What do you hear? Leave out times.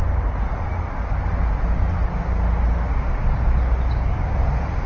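Outdoor street ambience.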